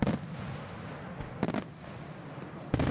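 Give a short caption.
Aerial fireworks shells bursting.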